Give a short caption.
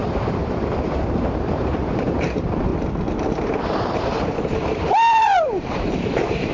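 Skeleton sled running at speed down an iced track, heard from a camera taped to the slider's helmet: a loud, steady rush of wind on the microphone over the rumble of the sled's steel runners on the ice.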